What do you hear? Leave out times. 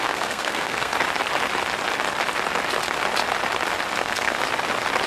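Heavy pouring rain pattering steadily on surfaces.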